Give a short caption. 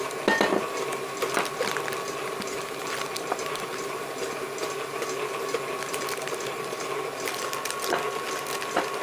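Steady hum of kitchen machinery.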